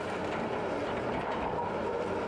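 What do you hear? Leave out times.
Liebherr 944 C hydraulic excavator's diesel engine and hydraulics running steadily under load while its bucket breaks up and drags brick and concrete rubble, with scattered cracks and crashes of falling masonry.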